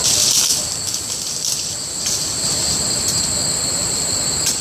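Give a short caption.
Insects droning at a steady high pitch, with faint rustling and snapping of footsteps through leafy undergrowth.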